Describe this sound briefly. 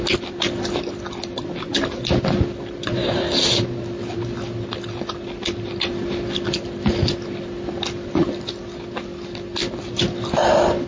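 Close-miked mouth sounds of a person eating: irregular chewing with crisp crunches, clicks and smacks, and three longer, louder mouth noises spread through. A faint steady low hum runs underneath.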